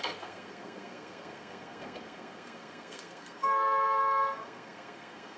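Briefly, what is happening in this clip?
Metal hand tools clinking and knocking on a car's front steering knuckle and suspension bolts as they are fitted and tightened.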